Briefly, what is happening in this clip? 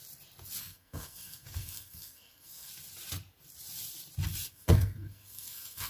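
Hands pressing and kneading a large ball of risen bread dough on a floured countertop: faint, irregular soft thumps and patting.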